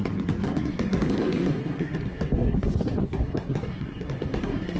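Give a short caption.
Montesa Cota 260 trial bike's rebuilt two-stroke single-cylinder engine pulling away in gear and running under load.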